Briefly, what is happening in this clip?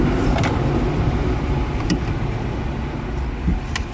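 Steady low rumble with scattered light clicks and knocks, typical of hands and tools working around a car's accelerator pedal under the dashboard.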